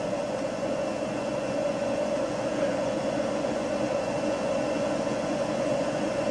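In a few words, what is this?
hum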